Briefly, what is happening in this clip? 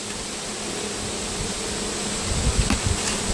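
Honey bees buzzing around an open hive. Irregular bumps, scrapes and a run of sharp clicks come from a plastic feed pail being gripped and lifted off the hive cover.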